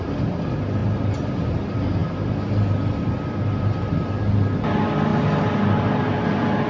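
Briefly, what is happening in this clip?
Wood sawdust pellet production-line machinery running steadily: a continuous low rumble with a few steady whining tones.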